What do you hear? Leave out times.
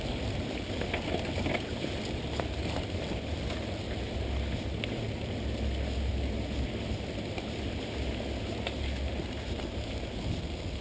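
Mountain bike rolling along a dirt track: a steady rumble of the tyres and wind buffeting the microphone, with a few small rattling clicks from the bike.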